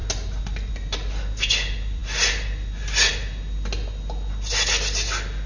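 A person's short breathy exhalations, about four soft puffs of breath spaced a second or so apart, over a low steady hum.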